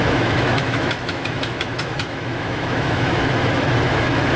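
Wooden spoon stirring chicken afritada in a wok over a steady low hum. About a second in comes a quick run of clicks, about six a second for a second and a half.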